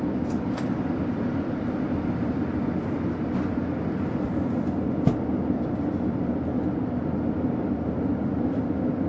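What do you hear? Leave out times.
Airliner cabin noise in cruise flight: a steady, even drone of the engines and rushing air.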